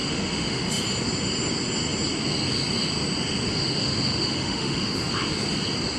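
Night insect chorus of crickets: a steady high-pitched chirring at several pitches over a low outdoor rumble.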